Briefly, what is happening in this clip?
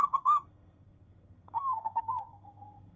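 Zebra dove (local perkutut) cooing.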